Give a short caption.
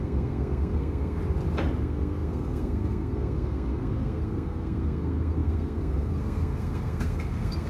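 Diesel engines of two hydraulic excavators running under load, a steady low rumble with a wavering hum.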